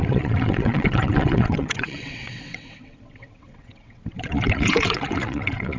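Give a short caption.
Scuba regulator breathing underwater.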